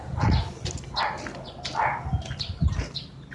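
Dog barking repeatedly, a call about every second.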